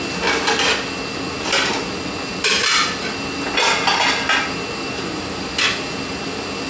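Ceramic plates and cutlery clinking and clattering as dishes are handled at a plastic dish drying rack: a string of sharp, uneven clinks, the loudest about three seconds in.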